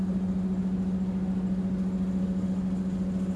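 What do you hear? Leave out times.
Factory machinery running steadily, a loud constant hum with fainter higher tones above it.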